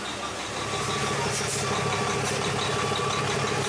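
An engine idling, growing louder about a second in and then running with a fast, even pulse.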